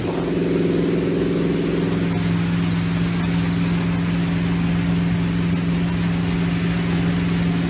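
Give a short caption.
Regal 2500 motorboat's engine running under way, a steady hum with water rushing past the hull and wind on the microphone.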